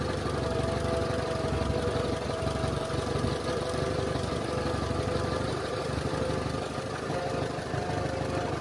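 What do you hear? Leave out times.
Allis-Chalmers B tractor's four-cylinder engine running steadily while towing a loaded trailer, heard from the trailer bed, with the trailer rattling and knocking along.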